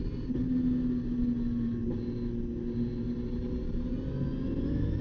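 Nissan R32 Skyline's RB26 twin-turbo straight-six heard from inside the cabin, holding steady revs around 5,000 rpm. Its note begins to rise near the end as the car accelerates.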